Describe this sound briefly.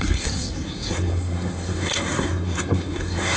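A few knocks and a sharp click.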